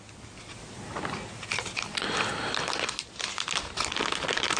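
Hands handling small printer-kit hardware: light, irregular clicks of screws and washers with crinkling of plastic parts bags. It starts about one and a half seconds in, after a quiet start.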